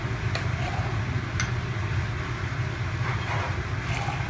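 Ginger beer poured from a bottle into a metal shaker tin over ice, with a couple of light clinks in the first two seconds, over a steady low hum.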